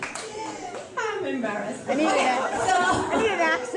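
Several people laughing and chattering together, the voices getting louder about a second in.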